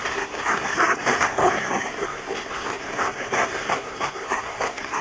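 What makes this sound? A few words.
dog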